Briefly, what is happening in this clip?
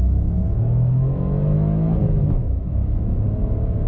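Mitsubishi Space Star 1.2 MIVEC's three-cylinder engine under hard acceleration, heard from inside the cabin. Its pitch climbs steadily.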